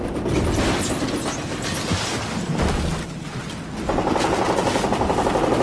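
Rapid mechanical rattling, a fast run of hard repeated strikes. It weakens a little past the midpoint, then comes back just as strong.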